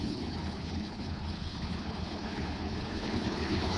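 Several Junior Champ racing karts' small engines buzzing steadily as they race around the oval. The sound grows louder over the second half as the karts come closer.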